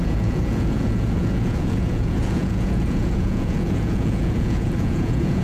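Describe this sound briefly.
Cabin noise of a Boeing 737-800 taxiing, its CFM56-7B jet engines running with a steady low rumble.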